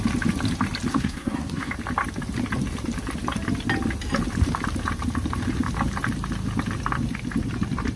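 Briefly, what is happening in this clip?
Battered eggplant frying in hot oil: a steady sizzle full of dense, irregular crackling pops.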